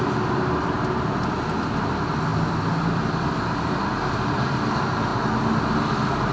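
Steady road traffic noise from a busy city intersection: cars, minibuses and trolleybuses passing, with a low engine hum swelling now and then.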